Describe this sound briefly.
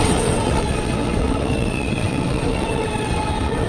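Freight train of double-stack container well cars rolling past close by, a steady rumble of wheels on rail with thin squealing tones from the wheels.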